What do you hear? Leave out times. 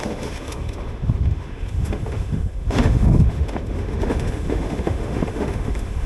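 Cube Cross Race gravel bike rolling over a leaf-strewn forest dirt trail: a steady tyre rumble with bumps and knocks rattling the bike.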